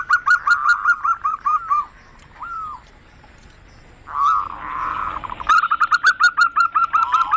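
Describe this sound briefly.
Zebra doves (local perkutut), male and female, cooing: bouts of rapid, staccato pulsed notes repeated over and over.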